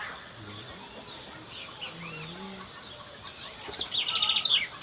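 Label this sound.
bird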